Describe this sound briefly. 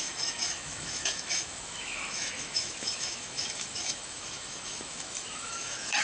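A steady high-pitched insect drone.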